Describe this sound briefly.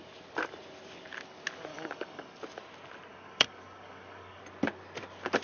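Soft rustles and scattered clicks of potting soil, roots and a plastic pot being handled as gloved hands lift turnip seedlings out to separate them.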